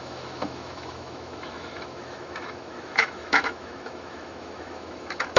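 Red plastic bucket knocking against a plywood hive ramp as a clustered honey bee swarm is tipped and shaken out of it, a few sharp knocks with the loudest double knock near the end, over a steady background hum.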